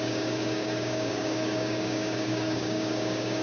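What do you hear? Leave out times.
Microwave oven running with a steady hum.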